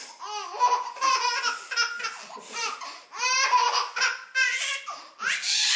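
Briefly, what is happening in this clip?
Baby laughing in a string of short, high-pitched laughs.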